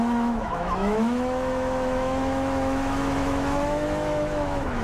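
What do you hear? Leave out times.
Toyota JZX100 Chaser's straight-six engine, heard from inside the cabin, revving up and down again and again through a drift run.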